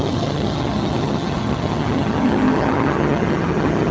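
Touchless automatic car wash (PDQ LaserWash 360 Plus) spraying soap and water onto the car, heard from inside the cabin: a steady rushing spray that grows louder in the second half as the jets drench the side window.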